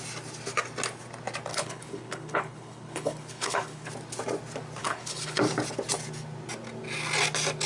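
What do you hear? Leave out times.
Paper rubbing and sliding as craft supplies are handled on a work mat.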